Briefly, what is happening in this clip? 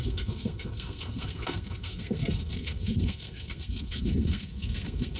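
Low, irregular thuds of small waves slapping a small wooden boat's hull, with a few faint clicks.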